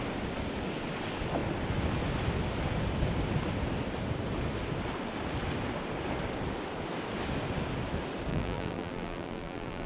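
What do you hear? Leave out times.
Steady rushing wash of waves and a passing motor yacht's wake, with wind buffeting the microphone.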